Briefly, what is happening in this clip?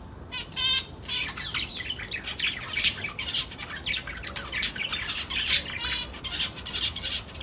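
Mixed flock of budgerigars and zebra finches chirping and chattering, a dense run of short, warbling calls throughout.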